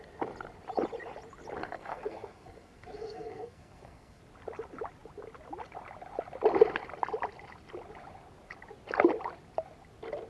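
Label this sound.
fish splashing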